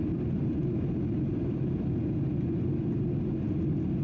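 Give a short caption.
Steady low rumble inside a jet airliner's cabin in flight, from the engines and the air rushing past.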